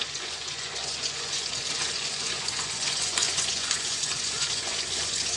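Neypathal (rice-flour dough rounds) deep-frying in hot oil in a steel kadai: a steady sizzle and bubbling with fine crackles as the dough puffs up.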